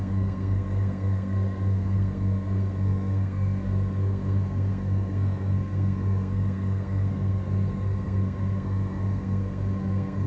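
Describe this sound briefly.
A steady low hum with a fainter, higher steady tone over it, unchanging throughout.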